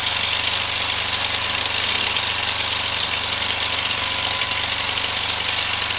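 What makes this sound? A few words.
truck engine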